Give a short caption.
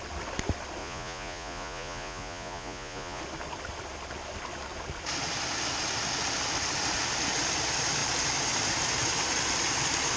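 Water running over rocks in a shallow forest stream, a steady rushing wash.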